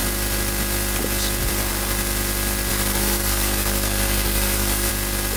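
Steady electrical mains hum with hiss from the microphone and sound system, with a brief click right at the start.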